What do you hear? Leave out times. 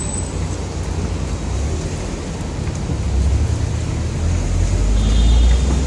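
City street traffic: cars driving past close by at the kerb, a steady low rumble that swells and eases.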